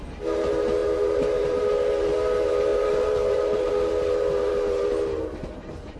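A train whistle sounds one long, steady chord of several notes for about five seconds, starting about half a second in, over a low rumble.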